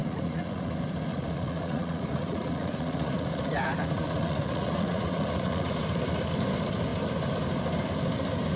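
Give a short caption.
Yanmar combine harvester's engine running steadily as it harvests rice through a flooded paddy, growing louder as it comes close. A few brief voices break in now and then.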